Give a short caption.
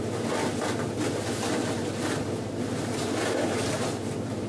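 Irregular knocks and clinks of a stainless-steel dish-rack frame being handled and fitted into place, over a steady background hum.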